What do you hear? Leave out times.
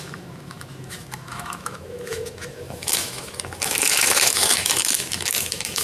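A couple of sharp clicks from the plastic drone body and battery being handled.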